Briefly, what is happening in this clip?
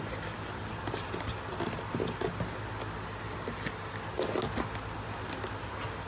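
Handling noise from unboxing: light taps, clicks and rustles of a coiled charging cable and white cardboard box packaging being handled.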